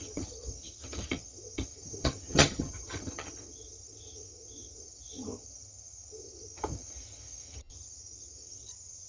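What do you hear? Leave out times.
Steady high-pitched insect chorus, crickets.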